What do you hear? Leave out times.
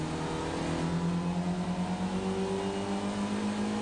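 BMW Compact race car's engine heard from inside the stripped cabin, pulling hard at high revs. Its pitch climbs slowly.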